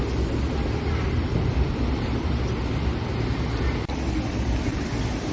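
Steady rumble of road traffic on a flooded street, vehicles running through standing floodwater, with a short click and dip about three and a half seconds in.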